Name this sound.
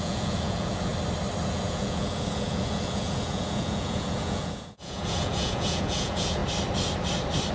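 diesel locomotive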